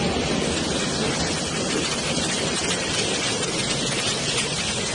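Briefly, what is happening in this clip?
LPG gas cylinders burning after a fire, with gas jetting out and burning in a steady, loud hiss and no separate blasts.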